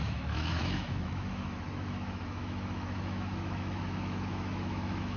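Swaraj 855 tractor diesel engines running steadily under load in a tractor tug-of-war, with a brief loud surge about half a second in.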